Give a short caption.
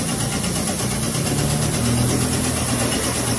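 A vehicle engine idling steadily, a low, even running sound.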